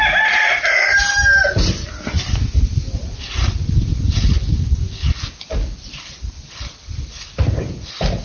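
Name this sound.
rooster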